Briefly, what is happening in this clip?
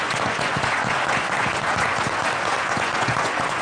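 Audience applauding.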